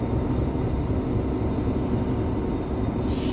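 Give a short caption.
Diesel multiple-unit trains moving through a station.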